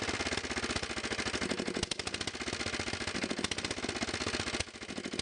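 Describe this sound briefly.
Lombardini LAP 490 petrol engine on a BCS 20000 walk-behind mower running after a cold start: a rapid, even string of firing strokes.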